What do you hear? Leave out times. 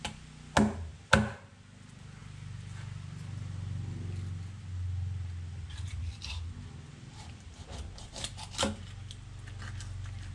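Heavy kitchen knife chopping through a tilapia and striking a wooden chopping block: scattered sharp knocks.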